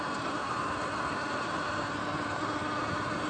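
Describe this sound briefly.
Sur-Ron Light Bee electric dirt bike riding over grass and dirt: a steady motor and drivetrain whine over tyre and ground noise.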